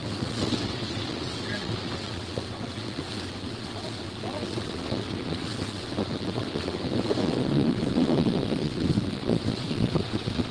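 Wind buffeting the microphone on a moving boat, over the steady hum of the boat's engine and water washing past the hull; the wind gusts grow louder in the second half.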